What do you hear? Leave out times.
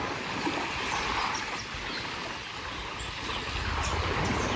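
Wind rustling through tree leaves, a steady soft hiss, with faint scattered bird chirps.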